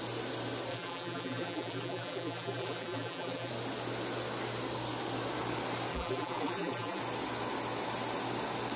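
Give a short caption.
Miele Complete C3 Powerline canister vacuum running on its max setting, a steady rush of air with a high whine.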